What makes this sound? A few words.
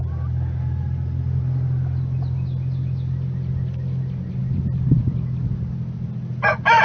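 rooster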